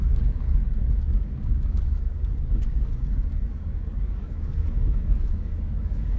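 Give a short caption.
Car driving along a road: a steady low rumble of engine and road noise.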